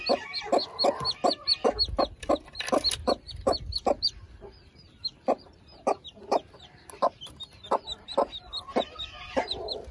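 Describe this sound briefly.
Newly hatched chick peeping over and over.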